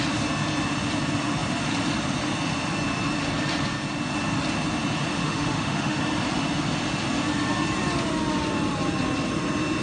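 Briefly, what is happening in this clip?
Concrete mixer truck.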